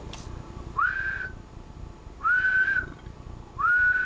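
A person whistling three short notes into a transceiver microphone to drive its single-sideband output for a power test. Each note slides up quickly and is then held steady for about half a second.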